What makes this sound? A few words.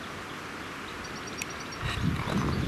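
footsteps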